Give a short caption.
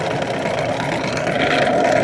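Kid Connection toy washing machine's small electric motor spinning the drum on its spin cycle, a steady whir.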